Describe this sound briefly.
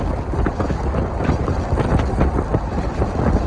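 Strong wind buffeting the microphone, a steady, heavy low rumble with irregular flutter.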